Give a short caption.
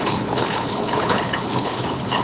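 Shopping cart being pushed over a hard store floor: a steady crackling rattle of the wheels and wire basket, with many small clicks.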